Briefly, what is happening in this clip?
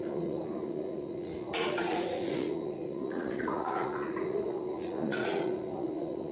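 Steel bowl knocking and scraping against stainless steel tumblers as a thick milk ice cream base is poured into them.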